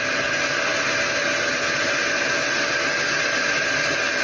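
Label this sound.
hair dryer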